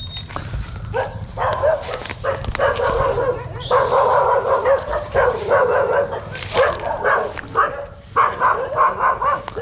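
A dog barking repeatedly in quick runs of short barks and yips, starting about a second in.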